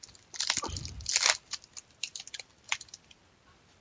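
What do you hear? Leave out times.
Trading cards and plastic packaging handled with gloved hands: light clicks and crinkly rustles.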